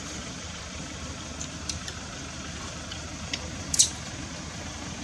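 Steady low background rumble with a few short, sharp clicks scattered through it; the loudest click comes about three and a half seconds in.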